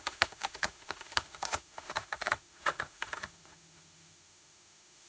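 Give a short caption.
Cat clawing a corrugated cardboard scratcher.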